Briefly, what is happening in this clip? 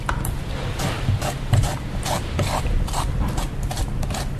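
A fork working soft wet porcelain clay, softening it up: a quiet, irregular run of short wet clicks as the tines press and drag through the clay.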